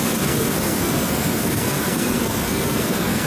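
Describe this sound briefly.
A hand-held hose nozzle spraying at a hot gather of glass on a blowpipe.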